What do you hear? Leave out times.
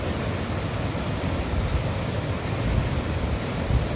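Fast mountain river rushing over rocks, a steady roar of white water.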